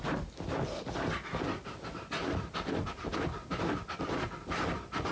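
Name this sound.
dog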